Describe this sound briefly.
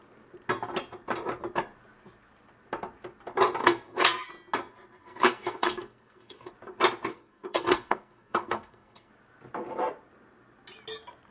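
Clanks and clicks of a stainless steel bowl and wire whisk being fitted to a Kenmore Elite bowl-lift stand mixer.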